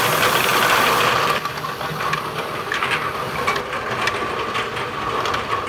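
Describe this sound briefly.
A bottle unscrambler running: small flat bottles rattle and clink against each other and the stainless steel bowl on its rotating turntable, over a steady whine.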